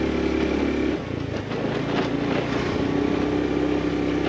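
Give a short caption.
Small motor scooter engine running at a steady speed while being ridden, with wind and road noise.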